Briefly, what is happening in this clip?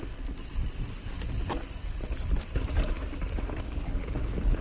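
Commencal Meta V4 mountain bike descending a dry, loose dirt trail at speed: tyres rushing and crunching over dust, with scattered clicks and rattles from the bike over bumps. Wind rumbles on the camera microphone throughout.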